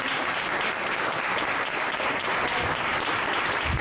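Audience applauding steadily, with a low thump near the end.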